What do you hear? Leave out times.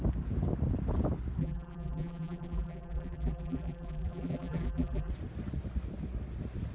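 A small motor boat's engine runs at low speed as a steady low drone.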